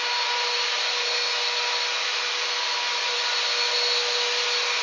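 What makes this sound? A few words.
vacuum cleaner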